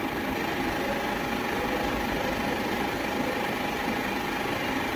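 Steady mechanical hum, even and unbroken, with a faint constant whine running through it.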